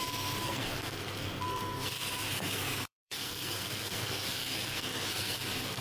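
Dosa batter sizzling on a hot tawa as it is spread into a round with a spoon; the sizzle grows stronger about two seconds in and cuts out for a moment just after three seconds.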